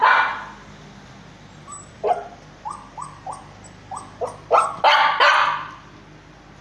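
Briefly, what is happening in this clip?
Shih Tzu barking and yipping.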